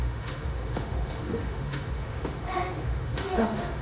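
Small electric anti-cellulite suction massager held against the thigh, running with a low steady hum, with a few sharp clicks about a second and a half apart.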